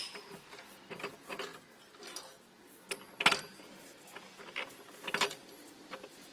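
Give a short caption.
Steel gears and shafts being handled and slid into place in an engine lathe headstock gearbox: scattered metallic clinks and knocks.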